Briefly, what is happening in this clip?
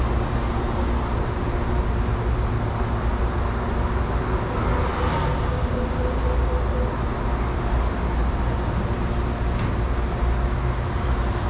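Steady road-traffic noise with a constant mechanical hum underneath.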